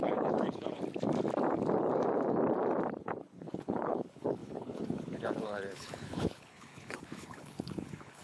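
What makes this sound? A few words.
wind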